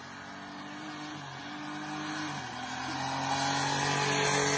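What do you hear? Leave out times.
Twin-turbo golf cart's engine accelerating hard past the listener.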